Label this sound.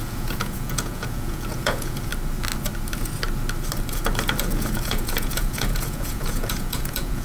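small parts handling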